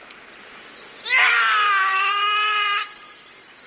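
One long, drawn-out kiai shout from a Jikishinkage-ryu sword practitioner during the Hojo kata. It starts a little over a second in with a quick rise in pitch, then is held for nearly two seconds before stopping.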